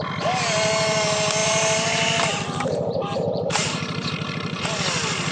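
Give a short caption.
Toy RC excavator's electric motors and gears whirring as it digs and swings its boom.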